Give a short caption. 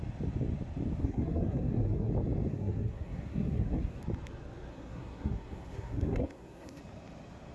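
Inside the cabin of a 2017 Volvo S90 just after starting: the engine idles under a loud, uneven rushing noise from the climate-control fan.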